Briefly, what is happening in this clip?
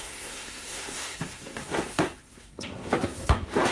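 Someone rummaging through a kitchen while searching.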